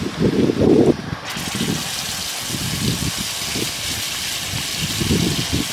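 Skewered, masala-coated prawns deep-frying in hot oil in an iron wok. The sizzle starts suddenly a little under one and a half seconds in, as they go into the oil, and carries on as a steady hiss. Irregular low rumbles sound underneath.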